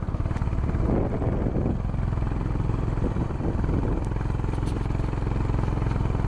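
Motorcycle engine running steadily at cruising speed, heard from the rider's own bike, with a brief louder rush about a second in.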